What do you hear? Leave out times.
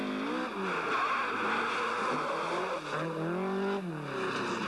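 Rally car engines revving hard at speed, their pitch repeatedly rising and falling as the drivers accelerate, change gear and lift off.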